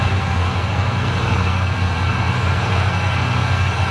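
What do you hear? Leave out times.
P-51 Mustang's V-12 piston engine running steadily in flight, heard from inside the cockpit as a constant, even drone that does not change.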